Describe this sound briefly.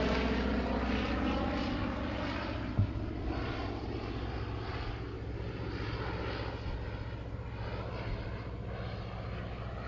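Focke-Wulf Fw 44 J Stieglitz biplane's seven-cylinder Siemens-Halske Sh 14 radial engine and propeller running steadily in a display flypast.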